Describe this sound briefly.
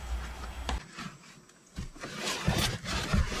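Rustling and flapping of heavy canvas boat sunscreens being gathered up and folded by hand.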